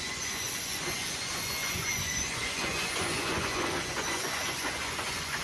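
Refrigerator recycling line's conveyor and separator running, with shredded fridge scraps (foam, plastic and metal) clattering as they pour off a drum onto a moving belt. A steady high squeal runs over the rattle, and the clatter gets busier about halfway through.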